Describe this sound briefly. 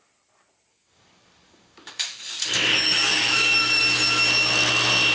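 Table saw running at full speed while a board is pushed through on a crosscut sled.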